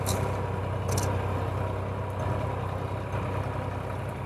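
Sonalika DI 35 tractor's diesel engine running steadily and faintly as it pulls a two-bottom reversible mouldboard plough through the soil, with two light ticks about a second apart near the start. It runs unlaboured, which the owner takes as the tractor carrying no load from the plough.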